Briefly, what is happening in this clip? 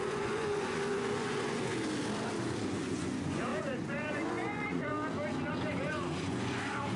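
Several dirt-track stock car engines running hard together as the pack goes round the track, their pitch rising and falling. A voice talks over the engines at times.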